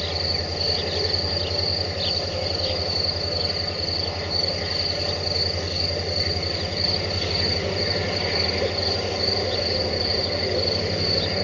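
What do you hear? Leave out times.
Crickets trilling steadily in a high, pulsing chirr, over the low steady hum of a diesel locomotive's engine running.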